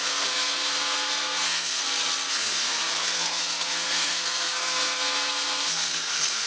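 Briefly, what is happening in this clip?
Angle grinder with a thin cutting disc running at full speed and cutting into a steel rod.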